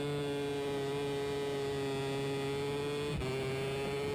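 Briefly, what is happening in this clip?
A 270 micro sprint car's engine heard onboard at racing speed.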